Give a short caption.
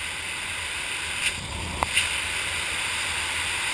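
Steady rush of wind over a skydiver's camera microphone during canopy flight under an open parachute.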